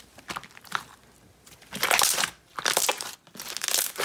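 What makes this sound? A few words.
slime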